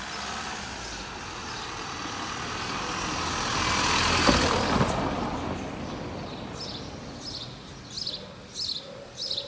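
A motor vehicle drives past close by: its noise swells to a peak about halfway through, with a few sharp rattles at the loudest point, then fades away. Near the end a bird chirps about five times in quick succession.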